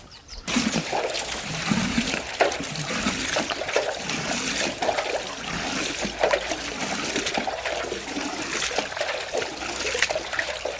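Water running and splashing steadily, with a gurgling sound that starts abruptly about half a second in.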